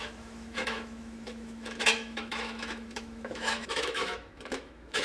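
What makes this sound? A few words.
duct crimper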